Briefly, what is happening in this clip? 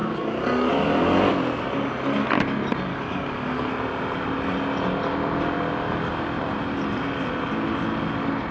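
A vehicle on the road: steady engine and road noise.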